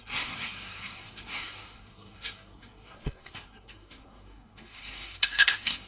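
Kitchen handling noises: rustling over a steady low hum, one sharp click a little past three seconds in, and a quick run of metallic clinks near the end.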